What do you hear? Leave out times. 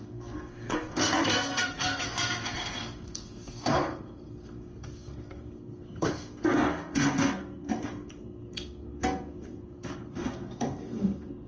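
Close-up eating sounds: a run of short, sharp crunchy clicks and crackles from biting and chewing fried food eaten by hand, mixed with small knocks against ceramic plates.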